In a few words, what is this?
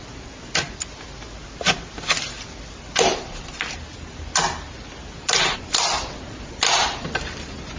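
slime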